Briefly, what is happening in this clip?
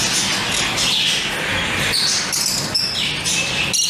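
Many caged lovebirds and other small parrots chattering together: a dense, steady mix of shrill chirps and squawks.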